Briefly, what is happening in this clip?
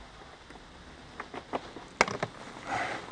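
Handling noise around a parked motorcycle: a few scattered clicks and knocks.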